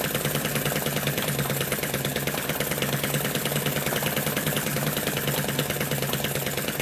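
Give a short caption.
Model flame-eater (flame-licker) engine in a Lanz Bulldog tractor model, running steadily and belt-driving a model oil-field pump jack and a small generator.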